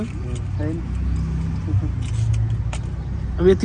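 A steady low engine hum runs under the pause, with a brief clink about two seconds in.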